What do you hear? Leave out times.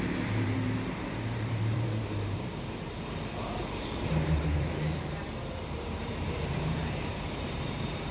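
Diesel engine of the train standing at the platform idling.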